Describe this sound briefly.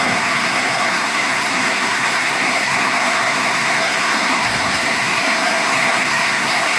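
Sawmill band saw running and cutting lengthwise through a debarked meranti log.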